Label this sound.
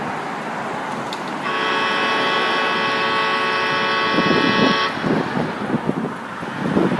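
vehicle horn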